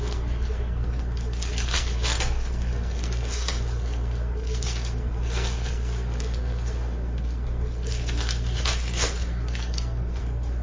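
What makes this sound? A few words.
card pack wrapper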